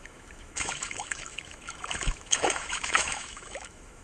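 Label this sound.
water splash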